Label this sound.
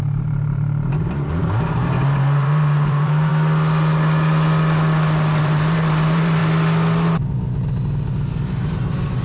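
snowmobile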